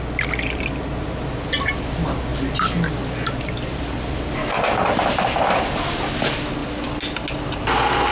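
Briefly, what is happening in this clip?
Liquid being poured.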